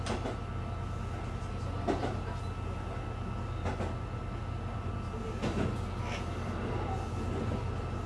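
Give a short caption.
Interior sound of a KiHa 220 diesel railcar under way: a steady low drone of the diesel engine.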